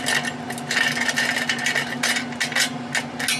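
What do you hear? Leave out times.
Metal clicking and rattling as the wing nuts on a stainless-steel autoclave's swing-bolt lid clamps are spun loose and the bolts knock against the lid rim, in bursts of quick clinks, over a steady low hum.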